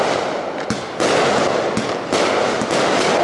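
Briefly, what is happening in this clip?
Aerial fireworks going off.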